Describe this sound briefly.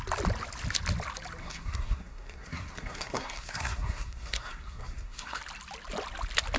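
Irregular splashing and sloshing of water as a hooked sturgeon is played to the bank and brought into a landing net.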